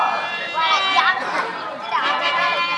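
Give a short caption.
A stage performer's loud voice in theatrical declamation, its pitch sliding up and down, over a steady held harmonium note.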